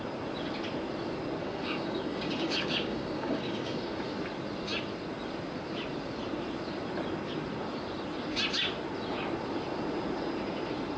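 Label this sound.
bird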